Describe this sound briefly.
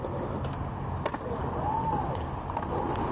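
Skateboard wheels rolling on concrete.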